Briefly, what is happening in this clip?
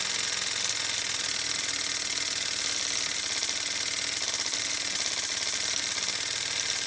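Halo Liney five-cylinder radial model steam engine running steadily with a fast, even mechanical beat and a hissing rush of exhaust.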